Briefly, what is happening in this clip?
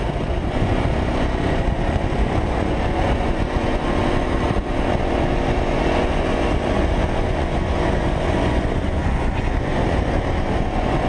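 Go-kart engine running at racing speed, its pitch rising and falling as the driver works the throttle through the corners, with wind buffeting the onboard microphone.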